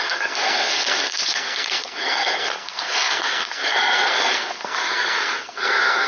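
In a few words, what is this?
breathing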